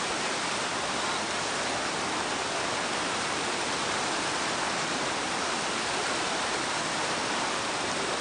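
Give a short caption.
Whitewater rapid rushing steadily over and between boulders, a loud continuous wash of water.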